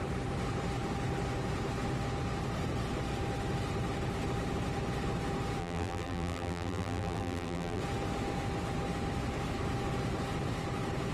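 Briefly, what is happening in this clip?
Diesel locomotive engine idling: a steady, unchanging low rumble with a constant whine on top.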